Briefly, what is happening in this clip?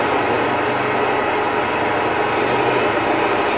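Benchtop bandsaw running steadily and cutting through thick blockboard, the blade noise continuous with a low motor hum beneath it.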